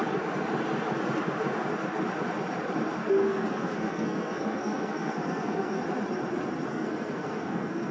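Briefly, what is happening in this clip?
Steady road and tyre noise of a car driving at low speed, heard from inside the cabin.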